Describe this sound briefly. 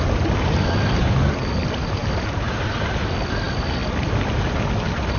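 Steady outdoor ambience of a meadow by a forest: an even rushing noise like running water.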